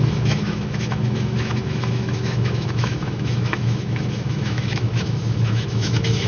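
Origami paper rustling and crinkling as hands fold and crease it, in faint, scattered soft crackles.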